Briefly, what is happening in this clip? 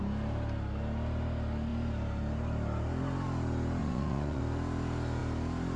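Four-wheel-drive off-road vehicle's engine running steadily while driving.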